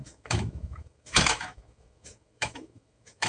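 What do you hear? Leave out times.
Small clicks and rustles of fingers handling a charger cable and the plastic battery compartment of an Omron blood pressure monitor, scattered and irregular.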